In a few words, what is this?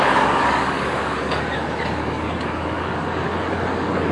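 tractor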